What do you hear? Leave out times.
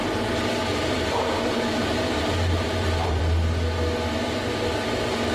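SMW traction elevator car travelling, heard from inside the car: a steady hum of the drive and ride.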